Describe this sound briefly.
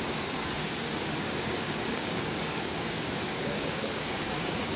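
Steady rushing ambience of a public aquarium hall, like running water, with faint distant voices now and then.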